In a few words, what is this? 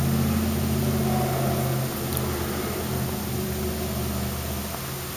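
car engine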